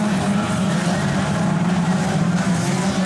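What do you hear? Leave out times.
Several old stock cars' engines revving hard together on a dirt track, pitch rising and falling as they accelerate and collide, loud and continuous.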